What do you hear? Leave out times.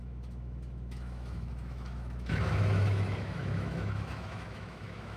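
Tractor-mounted PTO wood chipper running with the tractor engine's steady hum, chipping green branches.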